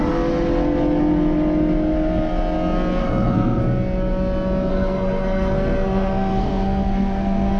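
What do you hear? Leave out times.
B-Spec race car's four-cylinder engine under full throttle, picked up by a rear-mounted camera with road and wind noise.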